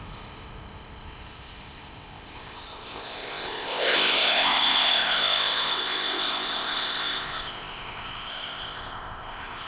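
120 mm electric ducted fan of an HSD Jets T-33 model jet on a full-speed pass: its rush and high whine build from about two and a half seconds in and are loudest as it passes overhead halfway through. The whine drops in pitch as it goes by, then fades away.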